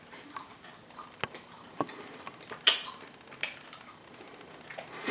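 Small fish skeleton being chewed, the bones giving irregular small crunches and clicks, with a short breathy rush near the end.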